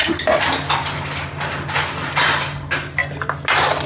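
Stainless-steel kitchenware clinking and scraping as wet spice paste is scraped out of a steel mixer-grinder jar and into a steel bowl. There are several sharp knocks, around the start, about half a second in and near the end, with scraping in between.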